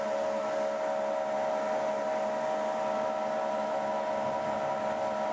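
Hankook VTC 85R CNC vertical borer running with its chuck spinning: a steady, loud machine whine of several even tones over a continuous hiss.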